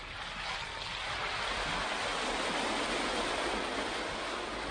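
SUV tyres churning through wet mud and puddles, heard close to the front wheel as a steady splashing hiss that grows louder over the first two seconds.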